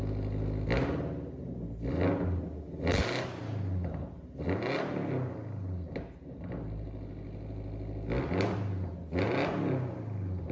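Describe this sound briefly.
2022+ Subaru WRX's turbocharged 2.4-litre flat-four, fitted with JDMuscle unequal-length headers and a straight-pipe exhaust, running at a steady fast idle just after a cold start.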